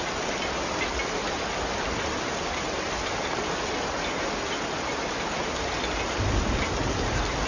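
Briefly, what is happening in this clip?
Heavy rain falling steadily, a dense, even hiss.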